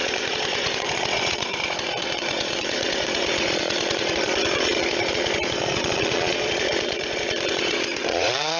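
A two-stroke chainsaw idling with a fast, pulsing run. About eight seconds in it is throttled up, climbing quickly to a steady high whine at full revs.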